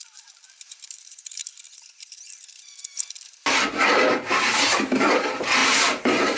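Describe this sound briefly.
Hand sanding a pine tabletop with a sanding block.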